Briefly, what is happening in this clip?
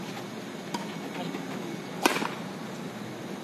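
Badminton rackets striking a shuttlecock during a rally.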